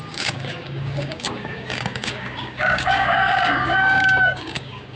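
A rooster crows once, starting about three seconds in and lasting nearly two seconds, ending on a held note; it is the loudest sound. Around it, light crisp clicks of a small knife slicing shallot and ginger held in the hand.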